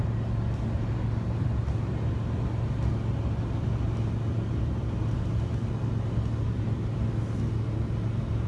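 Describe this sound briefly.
Light aircraft engine running steadily in cruise flight: a constant drone with a rushing noise under it, and no change in pitch.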